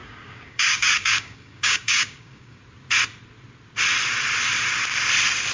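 Airbrush spraying in several short hissing bursts, then a steady spray from about three and a half seconds in. About five and a half seconds in, the air compressor feeding it starts running with a steady low hum under the hiss.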